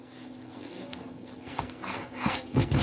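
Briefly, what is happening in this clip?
Pages of a picture book being turned and the book handled close to the microphone: irregular rustling and scraping.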